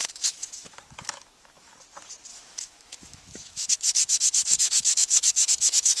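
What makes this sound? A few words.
sandpaper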